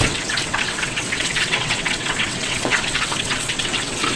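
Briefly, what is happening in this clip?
Tempeh frying in hot oil in a wok, a steady crackling sizzle.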